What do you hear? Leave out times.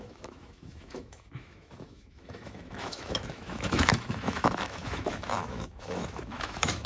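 Rummaging through a soft tool bag.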